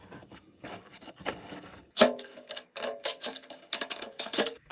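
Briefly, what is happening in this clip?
Rapid clicks, taps and metallic rattles of a drum's metal hoop and hardware being handled and fitted, mixed with workshop handling of wood.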